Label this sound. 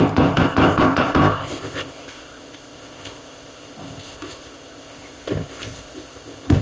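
hammer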